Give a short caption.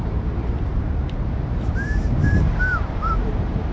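City street traffic: a steady rumble of passing cars and engines.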